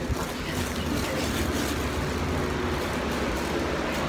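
Steady rubbing and rustling noise right against a phone's microphone as the phone is carried, with a low rumble underneath.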